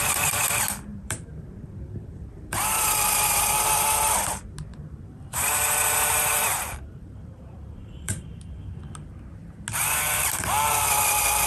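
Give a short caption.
Small LEGO electric motor whirring through a Technic gear train that drives a scissor lift.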